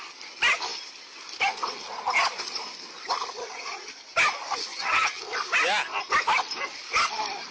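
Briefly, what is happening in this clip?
Dog barking and yelping over and over, short barks coming in quick, irregular succession, as it goes after a snake.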